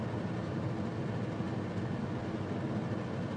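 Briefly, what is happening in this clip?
A creamy meat sauce simmering in a frying pan on an induction hob, a steady rushing bubbling noise while it is stirred with a wooden spatula.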